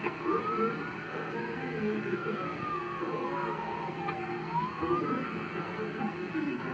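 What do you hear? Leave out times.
Emergency vehicle siren wailing slowly up and down on the street below, over a din of voices and traffic.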